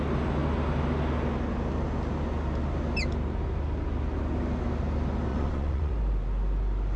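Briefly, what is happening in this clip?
Semi truck's diesel engine running at low speed while the rig reverses toward a loading dock.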